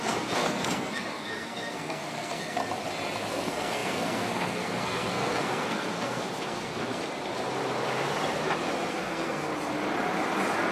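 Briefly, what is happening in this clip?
Heavy lorries driving slowly over a railway level crossing: diesel engines running.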